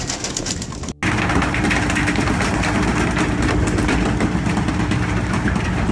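Open-deck sound of a fishing boat at sea. After a brief dropout about a second in, a steady low engine hum runs under wind and sea noise, with frequent knocks and clatter from the poles, gear and fish on deck.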